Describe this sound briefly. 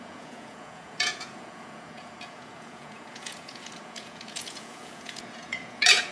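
Silicone spatula stirring hard white chocolate buttons and butter in a glass bowl: irregular light clicks and taps as the spatula and chocolate pieces knock against the glass, over a faint steady hum.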